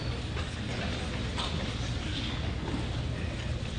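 Pause in a concert hall before a band starts playing: a steady low hum, with a few faint clicks and rustles as the players ready their instruments.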